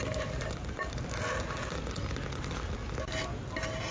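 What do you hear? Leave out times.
Thick dark sauce pouring from a pan into a ceramic bowl in a steady noisy trickle.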